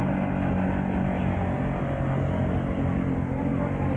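Small outboard motor on a skiff running steadily under way, a steady drone that fades slightly as the boat moves off.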